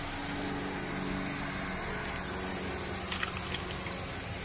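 Ford Ranger pickup's engine idling steadily, warmed up to operating temperature, with a few light clicks about three and a half seconds in.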